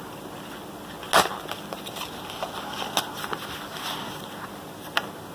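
Banknotes and coins being handled into a clear plastic zip pouch of a cash binder: a sharp click about a second in, then two lighter clicks later on.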